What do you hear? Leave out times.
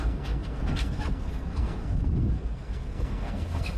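Sport-fishing boat running on open sea: a steady low engine and hull rumble with water rushing, broken by a few sharp knocks and rattles.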